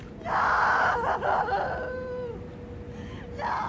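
A woman's anguished cry of grief: a harsh scream that breaks into a high wail falling in pitch, then a second, shorter sob near the end.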